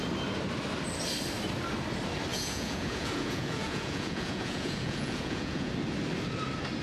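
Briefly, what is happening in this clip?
Steel wheels of a freight train's tank cars and boxcars rolling past close by: a steady heavy rumble on the rails with a few sharp clicks.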